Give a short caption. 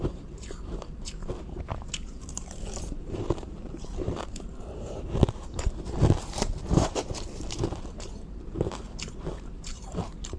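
Close-up crunching and chewing of crushed ice, bitten off a metal spoon, with irregular sharp crunches throughout and the spoon scraping into the bowl of ice between bites.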